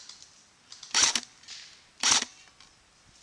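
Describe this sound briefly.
Single sharp airsoft gun shots close to the microphone.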